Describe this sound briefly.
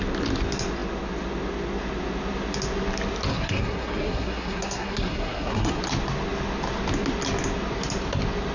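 Computer keyboard keystrokes and mouse clicks, irregular, single and in quick pairs, as Blender shortcuts are pressed. A steady low electrical hum runs underneath.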